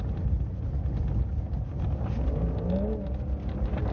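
Porsche 911 Dakar's twin-turbo flat-six driving over loose quarry gravel: a loud, steady low rumble of engine and tyres, with a brief rising engine note about two and a half seconds in.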